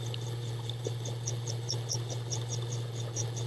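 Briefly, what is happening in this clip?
GRS Power Hone's 1200-grit wheel grinding the face of a square (90 degree) engraving graver held in an angle fixture.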